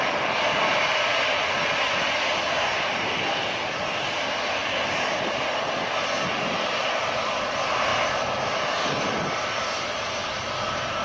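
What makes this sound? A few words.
jet engine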